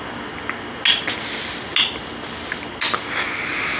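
Lips smacking while tasting a sip of beer: three sharp wet clicks about a second apart, with a few fainter ones between.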